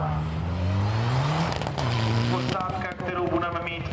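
Mitsubishi Lancer Evolution rally car's engine accelerating hard, its revs climbing, dropping at a gear change just under two seconds in, then climbing again. From about three seconds in, a rapid run of crackles sits over it.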